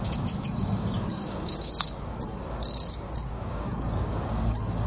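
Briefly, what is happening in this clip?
Wren calling.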